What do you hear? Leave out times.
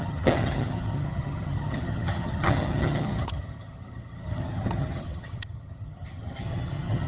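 Garbage truck's diesel engine running and revving up and down as the truck works along the street, with a few sharp knocks and clanks.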